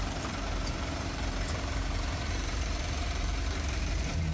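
Isuzu dump truck's diesel engine idling steadily, a little louder near the end.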